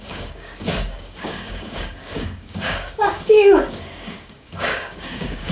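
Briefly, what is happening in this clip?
Shadowboxing punch combinations (jab, cross, hook, uppercut) thrown barefoot on foam floor mats: a quick, uneven run of soft foot thuds and pivots with sharp breaths on the punches.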